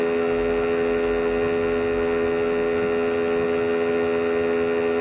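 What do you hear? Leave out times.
Steady electrical mains hum, a buzzing drone with many overtones.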